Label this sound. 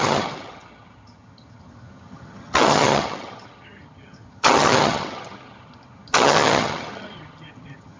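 pistol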